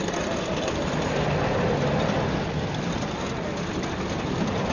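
Steady rolling noise of a boat running down a water-chute track, with crowd voices underneath.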